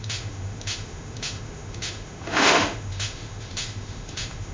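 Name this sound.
spray bottle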